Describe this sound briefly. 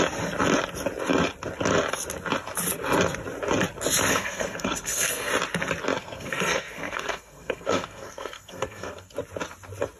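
Crunching of toasted starch chunks.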